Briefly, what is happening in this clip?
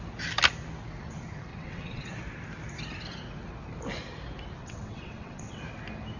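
Sharp cracks of a pellet rifle being fired.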